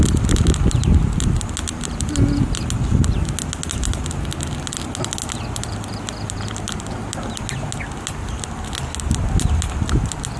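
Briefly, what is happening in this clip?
Small campfire of sticks crackling, with scattered sharp pops and clicks at irregular intervals over a low rumble.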